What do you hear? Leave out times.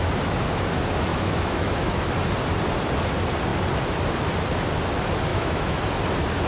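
Waterfall.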